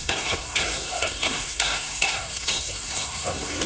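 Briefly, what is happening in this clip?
Squid pieces sizzling on a hot barbecue hotplate, with metal tongs clicking and scraping on the steel as the pieces are flipped and lifted off.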